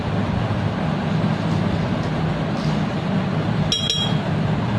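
A spoon clinks once against the glass blender jar about four seconds in, with a brief bright ring, as yogurt is knocked off into the jar. A steady low hum runs underneath.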